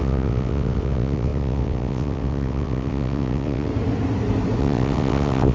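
Carrier rooftop package air-conditioning unit running: a steady low hum under the rush of its fan. A single knock sounds near the end.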